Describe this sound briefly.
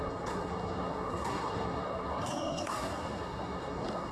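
Badminton rackets striking a shuttlecock during a doubles rally: a series of sharp pops with the hall's echo.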